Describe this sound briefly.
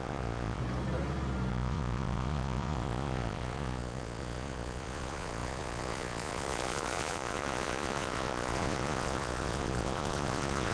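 Off-road vehicle engine running as it drives along a muddy, rain-damaged track.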